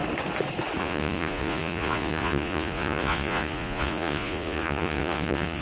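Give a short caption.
Mountain bike riding fast down a dirt singletrack: a steady rumble of knobby tyres on the trail, with the bike rattling and knocking sharply over bumps.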